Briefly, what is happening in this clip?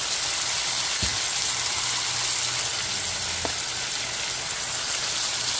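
Sliced onions, sweet peppers and tomatoes sizzling steadily in a frying pan, with a few light clicks scattered through it.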